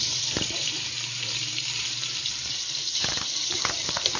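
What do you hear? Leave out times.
Vietnamese spring rolls (nem rán) frying in a pan of hot oil.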